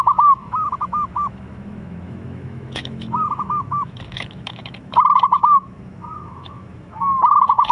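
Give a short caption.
Zebra dove (perkutut) singing.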